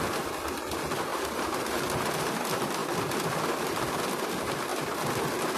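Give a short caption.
Steady rain falling, with many close drops ticking through an even hiss.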